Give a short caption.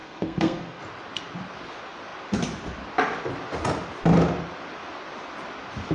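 Irregular clicks, knocks and clatter of a Husqvarna 365 X-Torq chainsaw and its metal and plastic parts being handled on a wooden table while the clutch cover is taken off.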